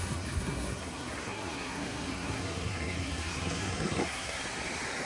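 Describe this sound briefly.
City street traffic.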